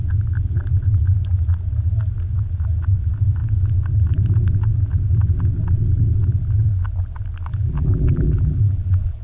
Jūrmala, Latvia, wavebreaker in river
geophone on concrete wavebreaker and hydrophone near it
Vidzeme, Latvija, 21 July 2020